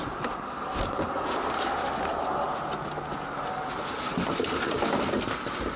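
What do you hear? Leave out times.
Handling knocks and paper rustling as the recorder is moved against a plastic wheelie bin and a paper bag.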